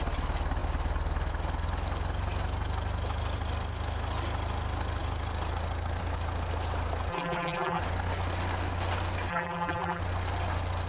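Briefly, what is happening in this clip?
1931 Ford Model A four-cylinder engine running as the car drives slowly at about 7 to 9 mph.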